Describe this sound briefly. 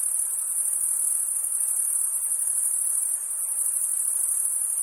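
Chorus of crickets and other night insects singing in a dense, steady, high-pitched trill without a break.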